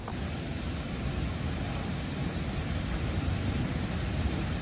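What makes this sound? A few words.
waterfall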